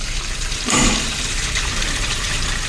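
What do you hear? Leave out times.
Leftover liquid draining out of a stainless-steel still boiler through a partly opened drain valve into a PVC drain pipe, a steady rush of flow.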